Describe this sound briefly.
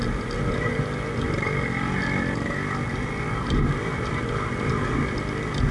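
Yamaha RX100's two-stroke single-cylinder engine running at low speed on a rocky dirt track. Thuds come from the bike hitting bumps.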